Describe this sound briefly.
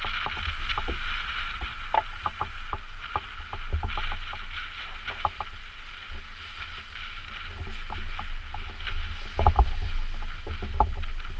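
Small waves lapping and splashing against shoreline rocks, with many small pops and a low rumble.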